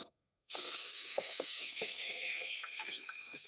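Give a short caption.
Compressed-air blow gun on an air hose blasting dirt and debris out of the underside of a lawn mower deck. It comes as a loud hiss in several blasts that cut on and off sharply.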